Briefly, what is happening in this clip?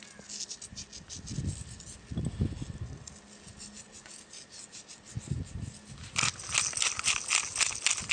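Hand spice grinder twisted over the meat, grinding whole allspice.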